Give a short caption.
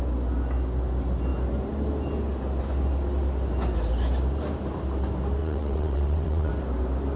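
Heavy diesel earthmoving machinery, a bulldozer and an excavator, running steadily under load with a deep rumble and a wavering whine. A few sharp knocks cut through it.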